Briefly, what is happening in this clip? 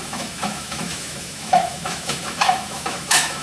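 Irregular light clicks and ticks of a Phillips screwdriver driving screws and of the plastic joystick controller being handled as it is screwed back onto its mount. A few sharper clicks stand out among the faint ones.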